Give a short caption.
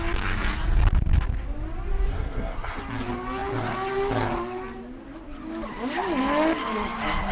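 Drift cars with engines revving hard and repeatedly rising and falling in pitch as the drivers work the throttle, over the screech of tyres sliding sideways.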